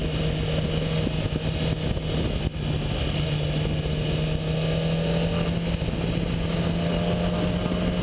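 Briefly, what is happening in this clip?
Stock-exhaust 2011 Kawasaki ZX-10R inline-four motorcycle engine running steadily at cruising speed.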